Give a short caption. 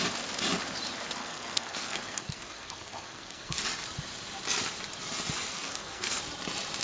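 Hot hardwood lump charcoal sizzling and crackling in a kettle grill under a spit-roasting chicken, with irregular small crackles over a steady hiss.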